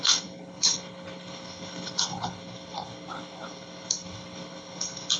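Several faint, separate clicks of trading cards being handled and slipped into clear plastic card sleeves.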